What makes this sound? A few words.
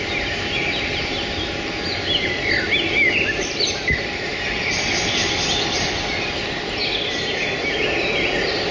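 bird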